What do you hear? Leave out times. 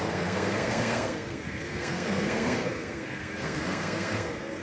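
A 4x4 SUV's engine revved over and over in low-range 4L while the vehicle is stuck in mud.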